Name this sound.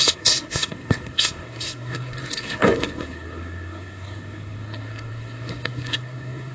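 spray can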